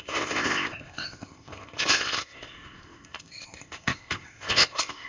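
Steel floor jack being handled as a stuck bar on it is worked at. Two rough scrapes come first, then a run of sharp metallic clinks and knocks in the second half, some of them ringing briefly.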